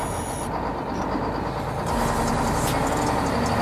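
Small electric DC gear motors of a homemade cardboard tow-truck model running steadily, getting louder about two seconds in.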